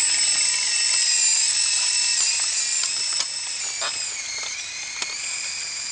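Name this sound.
RC helicopter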